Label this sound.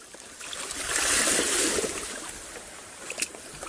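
water splashing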